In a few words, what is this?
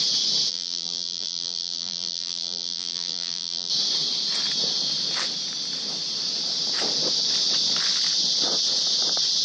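insects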